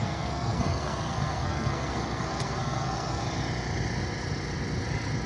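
Heavy equipment diesel engine running steadily, a low even rumble with no changes in pace.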